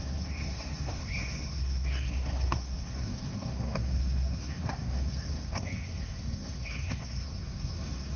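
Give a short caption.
Steady high insect drone.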